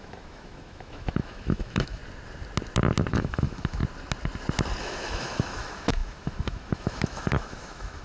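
Irregular sharp clicks and knocks of hands handling fishing gear close to the microphone, many of them, starting about a second in. Under them runs the wash of small waves on a rock jetty, swelling for a moment around the middle.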